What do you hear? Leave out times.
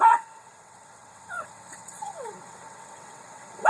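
Miniature poodle barking in short, high yaps.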